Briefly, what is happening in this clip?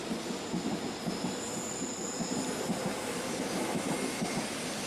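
Electric commuter train passing on Line 1.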